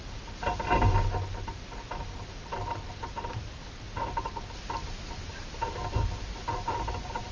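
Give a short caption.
Red-bellied woodpecker pecking at sunflower seeds in a metal hanging feeder: clusters of quick, sharp taps in bursts.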